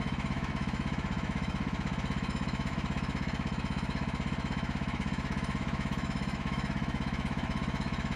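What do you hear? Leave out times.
Woodland Mills HM130 portable bandsaw mill's gas engine running steadily.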